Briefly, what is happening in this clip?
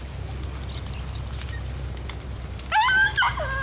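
Hunting podenco hounds yelping in short, pitched cries.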